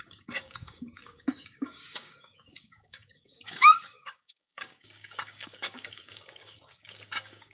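Puppies eating from metal pots: a run of short wet lapping and chewing smacks and clicks, with one loud, short, high yelp about four seconds in.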